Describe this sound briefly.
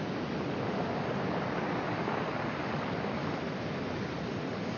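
Pacific Ocean surf breaking and washing up over a pebble beach.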